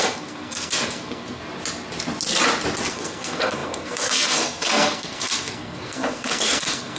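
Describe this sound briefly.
Blue protective shipping tape being peeled off the plastic casing of a new Xerox B230 laser printer, in a series of short rips.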